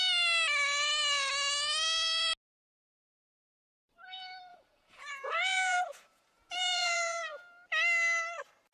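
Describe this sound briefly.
Cat meowing: three long, drawn-out meows.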